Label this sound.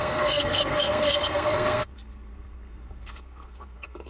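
lathe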